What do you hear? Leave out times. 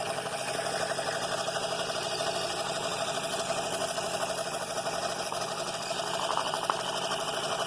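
Scroll saw running steadily, its blade cutting through a thick wooden bowl blank with the table tilted for an angled ring cut.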